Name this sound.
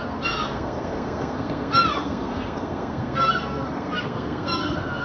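animal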